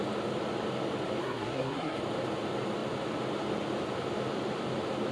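Steady engine and propeller drone heard inside a light aircraft's cabin on final approach, a constant noise with a few low steady tones underneath.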